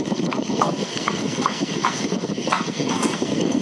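Footsteps walking across a concrete walkway, an even run of steps, over a steady high-pitched hum.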